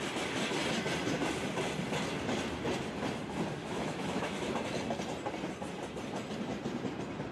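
Freight wagons rolling past at close range: a steady rumble of steel wheels on rail with rapid clicking over rail joints, easing a little near the end as the last wagons go by.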